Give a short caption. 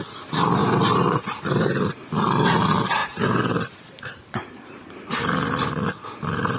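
An American Staffordshire terrier puppy and a border terrier play-growling while tugging on a rope toy.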